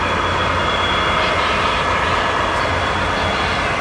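Large-scale (1:29) garden model freight train running past on metal track: a steady rolling hiss and hum from the metal wheels and the locomotive motors.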